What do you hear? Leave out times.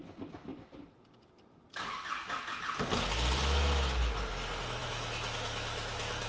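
First-generation Skoda Fabia's engine being started.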